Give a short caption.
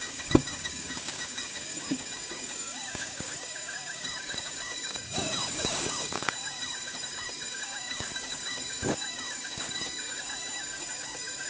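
CNC router spindle whining steadily as a small bit cuts into plywood, with a few short sharp clicks.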